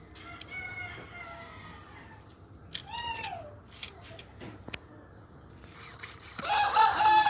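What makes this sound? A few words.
rooster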